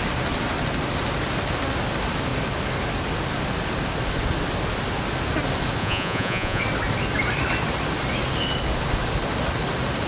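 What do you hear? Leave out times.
Steady high-pitched drone of insects in a forest chorus, unbroken throughout, with faint short chirps now and then.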